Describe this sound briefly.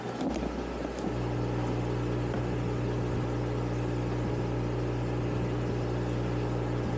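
Small electric shop fan running with a steady, even hum. Faint clicks and rustles of small carburetor parts and a plastic parts bag being handled on the bench.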